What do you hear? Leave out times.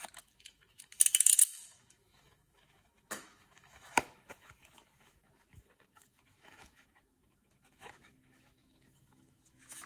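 Handling of card and paper: a snap-off utility knife slicing open a card envelope.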